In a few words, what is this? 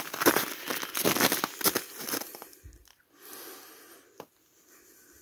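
footsteps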